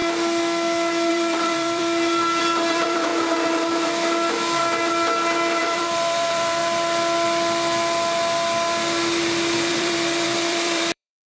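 2 kW Teknomotor electrospindle on a CNC router, running with a steady high whine while its end mill cuts aluminum plate. The end mill flutes are filling up with chips and starting to ride over the cut. The sound stops abruptly near the end.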